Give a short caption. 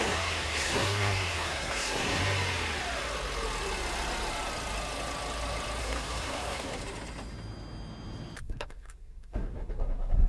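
Lada Largus 1.6-litre 16-valve inline-four petrol engine running and being revved in short blips that rise and fall back, heard first under the open bonnet.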